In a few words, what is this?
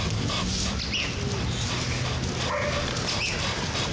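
dog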